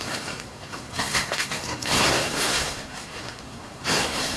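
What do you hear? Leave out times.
Thin plastic carrier bag rustling and crinkling in irregular bursts as it is handled and filled.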